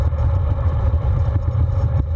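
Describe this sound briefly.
Loud, steady wind rumble on a handlebar-mounted camera's microphone, mixed with tyre and road noise, as a road bike rides at speed.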